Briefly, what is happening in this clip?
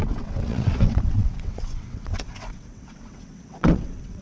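Someone getting out of an SUV: low rumble and small clicks and knocks from the cab.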